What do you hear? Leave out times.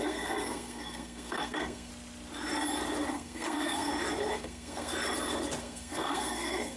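A long metal bar being set onto and slid along an aluminium fixture by hand: metal scraping and clinking in about five short bursts.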